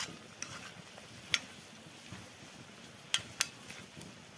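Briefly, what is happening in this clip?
A metal spoon stirs pieces of goose in steaming broth in a large iron sac pan, clinking and scraping against the pan again and again.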